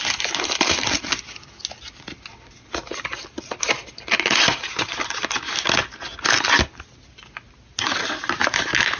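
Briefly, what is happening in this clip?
A small cardboard blind box being torn open by hand, with crinkling of the plastic packaging inside: irregular bursts of tearing and crinkling with short pauses.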